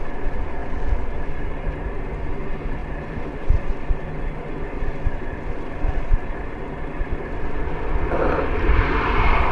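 Wind buffeting the microphone of a camera riding on a moving bicycle: a low rumble that rises and falls unevenly. Near the end a louder rushing noise swells for about two seconds.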